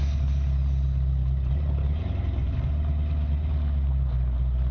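LS V8 engine of a slammed 1947 Chevrolet panel truck running as the truck pulls away, a steady low exhaust note. It cuts off suddenly near the end.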